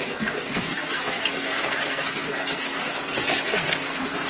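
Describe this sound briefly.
Water sloshing and splashing against a boat's hull, steady throughout with small irregular splashes, over a faint steady hum.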